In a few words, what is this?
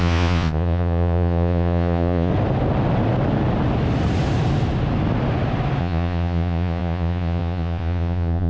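wind noise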